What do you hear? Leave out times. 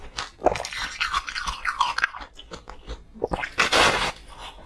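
Close-miked biting and chewing of a frozen block of coloured ice: sharp crunches come in clusters of loud bites, with quieter chewing and crackling between them.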